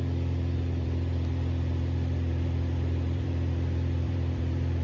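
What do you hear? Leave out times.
Mooney M20E's four-cylinder Lycoming IO-360 engine and propeller droning steadily at constant power, heard from inside the cockpit.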